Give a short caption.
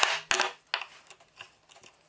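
Hand chisel pushed through hardwood, paring the walls of a shallow recess: about six short crackling scrapes at irregular intervals, each a quick rattle of ticks as the edge shears the fibres, with a few fainter clicks between.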